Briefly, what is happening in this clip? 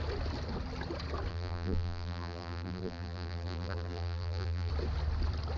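Steady low rumble of wind and lake water around a bass boat, with scattered light clicks and knocks.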